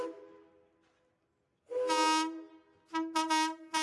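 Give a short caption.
Steam whistle sounding a chord of several notes.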